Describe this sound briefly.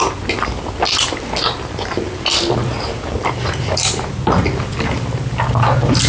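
Close-miked chewing and wet mouth clicks of people eating rice mixed with chicken liver by hand.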